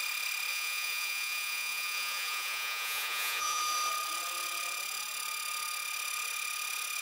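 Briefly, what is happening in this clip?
CNC milling spindle running with a small end mill cutting an aluminum plate: a steady whine with cutting noise.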